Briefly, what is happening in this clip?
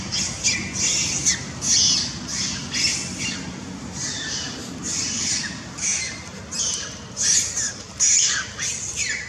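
Macaques screaming.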